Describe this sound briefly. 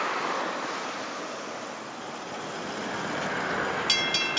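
A car passes over the crossing.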